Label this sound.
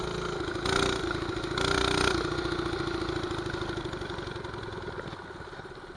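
mini bike engine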